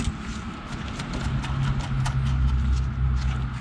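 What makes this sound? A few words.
ratchet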